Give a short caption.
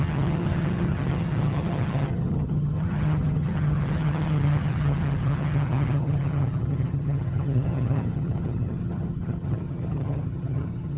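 Kawasaki ZX-14R inline-four sport bike engine running under way, its note rising and falling with the throttle through the ride, over steady wind rush on the microphone.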